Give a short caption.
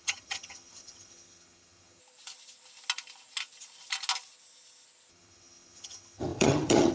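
Light handling clicks.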